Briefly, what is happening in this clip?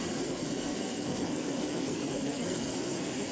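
Helicopter sitting on the ground after landing, its engine and rotor running loudly and steadily, with a steady high-pitched whine over the noise.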